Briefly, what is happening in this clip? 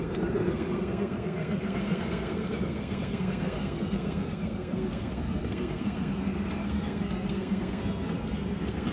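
NG129, a narrow-gauge Garratt steam locomotive, working past at close range.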